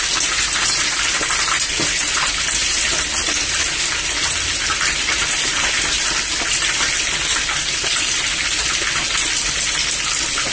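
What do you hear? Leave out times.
Meatballs frying in hot oil in a pan: a steady sizzle with frequent crackling pops.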